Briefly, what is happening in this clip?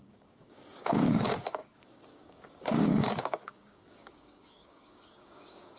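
Hitachi two-stroke chainsaw engine catching and dying again and again.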